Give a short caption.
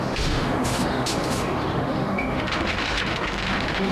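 Street ambience.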